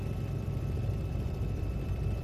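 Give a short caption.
Helicopter in flight heard from inside the cabin: a steady, loud drone of engine and rotor with a faint constant high whine.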